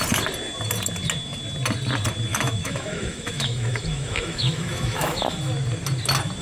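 Scattered light clicks and knocks of stone chips against steel rebar as small stone wedges are pushed under a footing's rebar grid, shimming it up to leave 2 cm of concrete cover. A low hum runs underneath.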